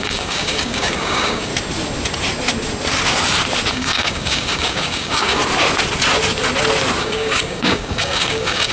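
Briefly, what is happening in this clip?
Fabric rustling and scraping as the layers of a soft plush 2×2×2 puzzle cube are twisted by hand. Several sharp clicks are spread through the first part.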